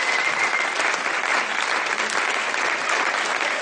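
Concert audience applauding: dense, steady clapping from many hands.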